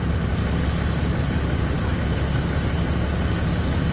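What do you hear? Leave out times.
Ram plow truck's Cummins inline-six turbo-diesel idling steadily, a low even rumble.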